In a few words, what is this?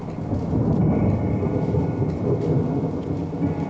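thunder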